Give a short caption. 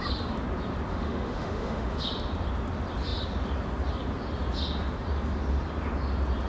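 Outdoor ambience: wind rumbling on the microphone.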